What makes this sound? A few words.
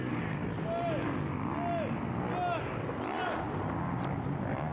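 paintball marker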